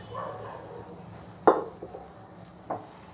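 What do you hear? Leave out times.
A steel spoon stirring in a pan.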